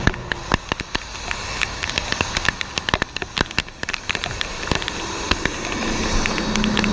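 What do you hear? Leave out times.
Motorcycle engine running in heavy rain.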